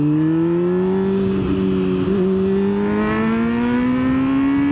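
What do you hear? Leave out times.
Honda motorcycle engine under way, heard from the rider's seat.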